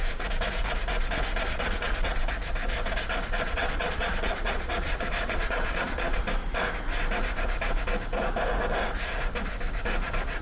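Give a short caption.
Sharpie marker scratching on drawing paper in rapid back-and-forth strokes, shading in a solid black area, stopping briefly a few times.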